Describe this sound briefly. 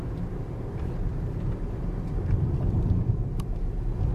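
Car cabin noise while driving.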